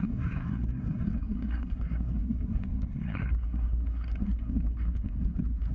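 Weight-shift microlight trike's engine and propeller running steadily as the trike taxis on the ground.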